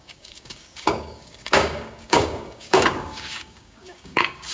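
Hammer blows on a car's wheel to knock a stuck alloy wheel loose from its hub: four sharp strikes about half a second apart, then one more after a pause.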